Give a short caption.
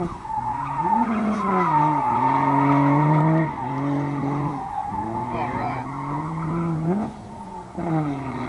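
A car engine revving up and down over and over as the car is thrown through a cone course, with tyres squealing and skidding.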